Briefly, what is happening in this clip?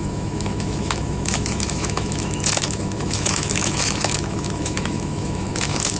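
Clear cellophane bags crinkling in irregular bursts as their necks are gathered, twisted and tied shut with curling ribbon.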